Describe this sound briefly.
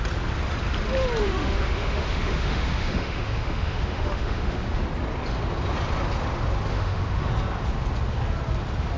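City road traffic.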